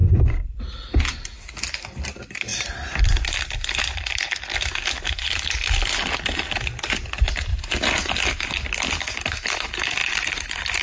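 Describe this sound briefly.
A few dull thumps of a trading-card pack being handled.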